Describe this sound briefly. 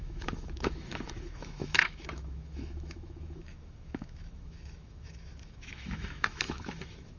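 Pages of a glossy paper catalogue being turned and handled: scattered soft clicks and rustles.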